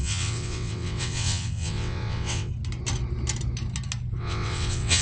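Light metallic clicks and rattles as the thin metal blades of a wind spinner are twisted and bent by hand, the strips and their small nuts knocking together, a little louder near the end.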